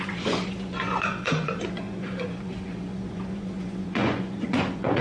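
Water from a plastic filter pitcher trickles to a stop in a metal tumbler, followed by a few light plastic clicks and knocks. Near the end come louder knocks and clatter as the pitcher is set back into the refrigerator among other items. A steady low hum runs underneath.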